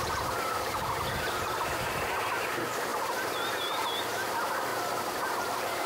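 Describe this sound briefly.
Outdoor bird chorus: many birds chattering and calling without a break.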